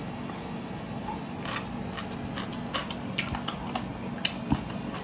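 Chewing and mouth sounds of someone eating rice and fish paste with the fingers, with short sharp clicks of fingers and food against the plate, coming thickest between about two and a half and four and a half seconds in.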